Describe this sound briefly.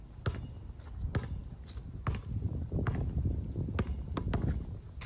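A basketball dribbled on an outdoor concrete court.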